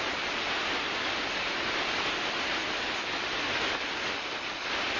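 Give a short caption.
Oxy-acetylene welding torch, its acetylene from a carbide generator, hissing steadily with a little rise and fall in loudness as the flame melts aluminium filler into a cracked crankcase oil drain bolt hole.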